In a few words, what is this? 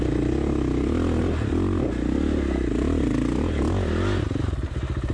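dirt bike engine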